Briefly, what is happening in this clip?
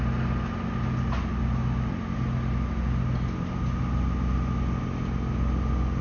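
A motor running steadily: a low, uneven hum with a faint steady whine above it and a few light clicks.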